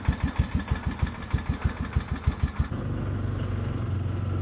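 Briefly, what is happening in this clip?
Argo amphibious eight-wheel ATV engine running.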